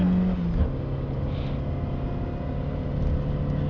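Rally car engine heard from inside the cabin, running at a steady note that drops to lower revs a little under a second in and then holds steady.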